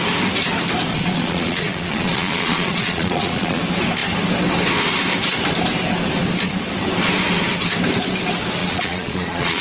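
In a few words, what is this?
button-sewing machine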